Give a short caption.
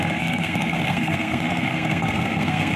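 Vehicle engines running steadily at idle, a dense even mechanical noise without revving.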